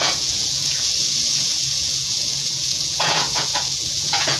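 French beans, carrots and onion frying in a little oil in a pan, a steady sizzle, with a few brief clatters near the start and again about three seconds in.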